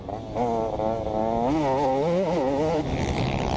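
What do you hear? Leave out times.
2011 KTM 150 XC two-stroke dirt bike engine under hard riding, its pitch climbing again and again as the throttle is opened and dropping back on shifts and throttle-off.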